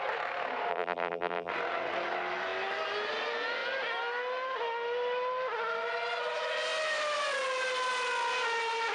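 Formula 1 cars' 2.4-litre V8 engines running at high revs around the circuit, more than one car at once. The high whining notes fall and climb, stepping in pitch at gear changes.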